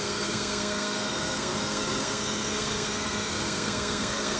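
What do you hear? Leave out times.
Yamaha FZ6R's inline-four engine running steadily at cruising speed.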